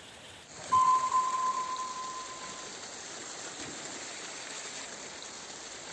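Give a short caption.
River water rushing in a steady wash.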